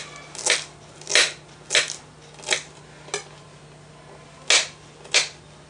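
Chef's knife chopping cilantro stems on a cutting board: about nine sharp chops, roughly one every half second or so, with a pause of just over a second after the middle.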